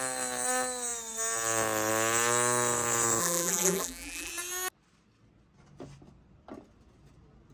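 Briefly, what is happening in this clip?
Handheld rotary engraving tool whining at high speed while it carves wood. Its pitch sags and wavers.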